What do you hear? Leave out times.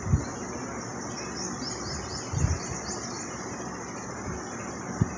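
Small bird chirping in the background.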